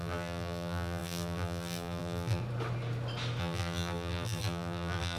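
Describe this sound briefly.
Electric noodle dough-sheeting machine running, its motor giving a steady low hum as the dough sheet passes through the rollers.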